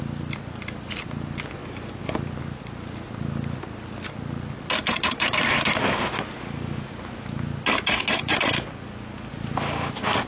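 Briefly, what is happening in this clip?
A mother cat purring while she nurses her newborn kittens.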